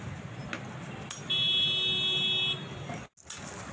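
A vehicle horn from busy street traffic sounds one steady, high-pitched honk lasting a little over a second, over the general noise of the street, with a few sharp clicks before it.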